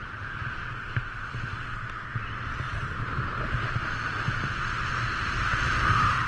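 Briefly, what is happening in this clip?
Wind rushing over an action camera and skis hissing over groomed snow during a fast downhill run.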